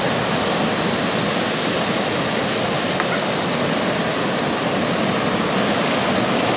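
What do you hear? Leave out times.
Water rushing through a dam's open spillway gates and churning below: a steady, unbroken rush of white water.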